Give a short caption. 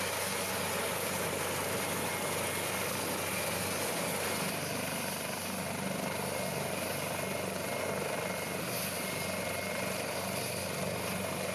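AgustaWestland AW189 twin-turbine helicopter running on the ground with its main and tail rotors turning: a steady, loud mix of rotor and turbine noise.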